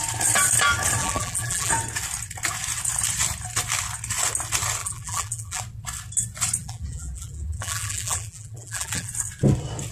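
Chopped garlic, shallots and herbs pushed by hand out of a ceramic bowl into a stainless steel bowl: soft, irregular scraping and rustling with scattered small clinks, and two sharper knocks near the end.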